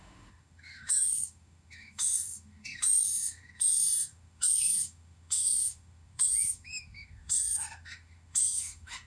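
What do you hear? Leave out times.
Rainbow lorikeets calling.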